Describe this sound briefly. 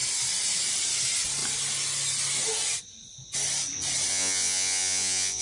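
Aerosol spray can of automotive touch-up paint hissing in two long sprays.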